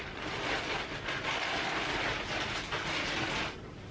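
Plastic packaging bag rustling as a knit sweater is pulled out of it and shaken open, with a sharp click near the end.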